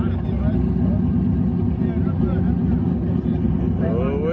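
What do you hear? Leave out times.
A car's engine idling steadily with a low rumble, with people's voices talking over it now and then.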